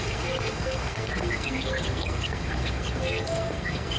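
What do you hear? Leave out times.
Young chickens peeping and chirping in short, high notes scattered throughout.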